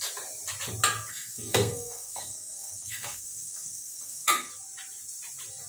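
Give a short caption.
Wheat-flour dough being kneaded by hand in a steel bowl: irregular pressing and slapping, with the bowl knocking and clinking against the counter a few times.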